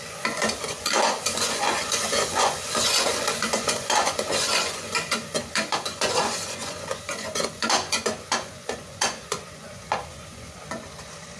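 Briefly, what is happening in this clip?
Spatula stirring and scraping a tomato-spice masala in a pressure cooker, over a sizzle as the spices fry in the oil.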